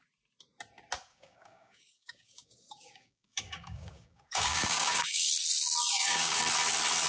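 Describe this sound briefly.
Light clicks and clatter of tools being handled.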